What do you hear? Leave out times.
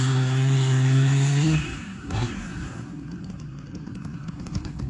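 Husqvarna 266XP two-stroke chainsaw with a 272 top end revved up.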